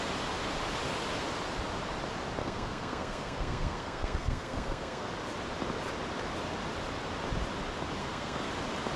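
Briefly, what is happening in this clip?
Rushing water of a waterfall and river, a steady, even roar, with a few brief low bumps of wind on the microphone.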